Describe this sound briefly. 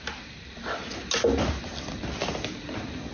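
Handling of a plastic pan-tilt smart camera: light clicks and knocks as it is turned in the hand, its power cable plugged in and the camera set down on a wooden table.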